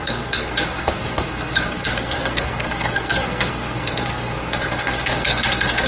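Small wire whisk clicking against a glass measuring cup while stirring a thick oil-and-powder mixture. The sharp clicks come a few times a second and quicken about four and a half seconds in.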